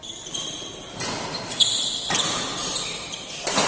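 Badminton rally: rackets strike the shuttlecock in a quick exchange, with about four sharp hits a half-second to a second apart that grow louder toward the end.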